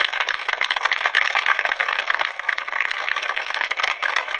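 A small crowd applauding, many hands clapping fast and unevenly.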